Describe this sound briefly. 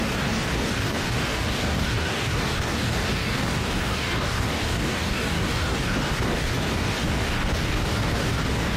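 Harsh, static-like wall of noise from a turntable noise improvisation, amplified turntables worked through a DJ mixer. It is loud and dense.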